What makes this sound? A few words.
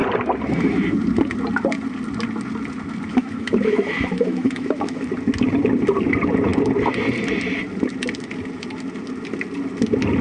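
water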